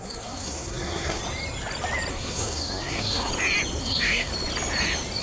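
Natural ambience of several birds chirping and calling over an evenly repeated high insect-like note, with a run of harsh calls in the second half and a low steady rumble underneath.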